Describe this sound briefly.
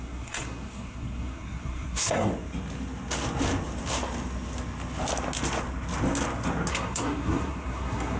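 Metal clanks and knocks of coupling gear and brake and heating hose couplings being handled and hooked up between a steam locomotive and its coach.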